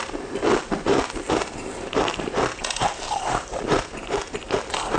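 A person chewing crunchy food close to the microphone: a steady run of crisp crunches, about three or four a second.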